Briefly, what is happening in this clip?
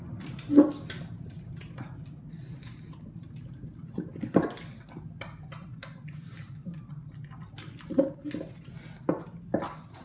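A pug eating from a hard bowl: irregular clicks and knocks as its muzzle and teeth hit the bowl, with a handful of louder clatters spread through.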